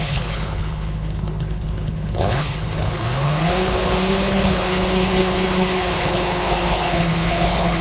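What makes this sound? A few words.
chainsaw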